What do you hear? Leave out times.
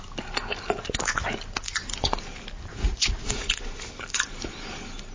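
Close-miked mouth sounds of licking and sucking melted ice cream off fingers: an irregular string of wet smacks and clicks.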